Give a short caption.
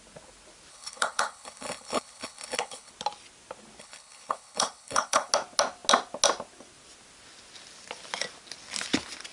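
A spoon scraping and clicking against a ceramic bowl as softened butter is mashed and stirred into a cream. The clicks come in quick runs.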